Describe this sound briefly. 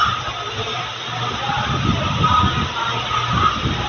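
A metal spoon clinking sharply against a stainless steel mixing bowl a handful of times.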